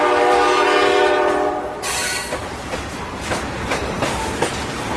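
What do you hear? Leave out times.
GE C40-8 diesel freight locomotives running under power, their 16-cylinder engines a steady rumble.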